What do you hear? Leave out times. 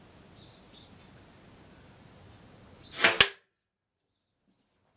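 A single shot from a homemade half-inch conduit blowgun.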